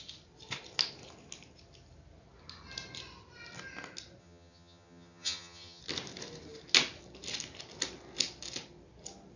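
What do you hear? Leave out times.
Plastic toy building blocks clicking and snapping together as they are fitted by hand, irregular sharp clicks with a few louder snaps spread through.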